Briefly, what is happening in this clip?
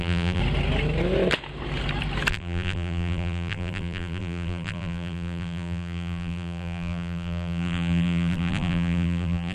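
Car engines running at idle, loud and steady, with the revs rising a few times.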